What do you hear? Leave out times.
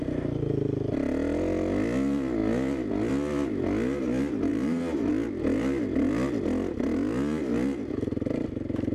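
Dirt bike engine running under load on a rough off-road trail.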